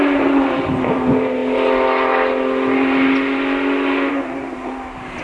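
Distant rally car engine held at a steady high note along the stage, slowly dropping in pitch and fading away about four and a half seconds in.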